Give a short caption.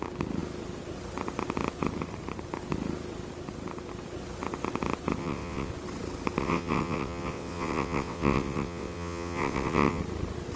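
Domestic cat purring softly.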